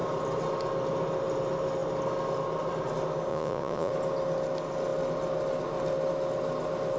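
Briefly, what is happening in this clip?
Metal lathe running as it turns a blank, a steady whine over machine noise.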